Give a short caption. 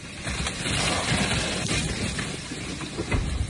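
Two-litre bottle of cola erupting in a foaming geyser: a few knocks and clicks of the bottle being handled.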